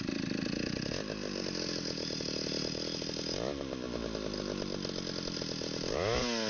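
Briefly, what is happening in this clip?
Stihl 075AV large two-stroke chainsaw running on the table with no bar or chain fitted. It holds a steady idle and is blipped up to speed several times, each rev climbing sharply and falling back to idle. The running shows the saw starts and idles well.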